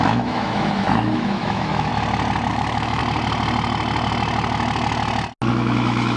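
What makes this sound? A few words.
diesel truck engine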